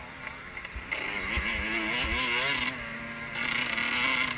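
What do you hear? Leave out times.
Motocross bike engine heard onboard, revving up and dropping back again and again as the rider works the throttle and gears.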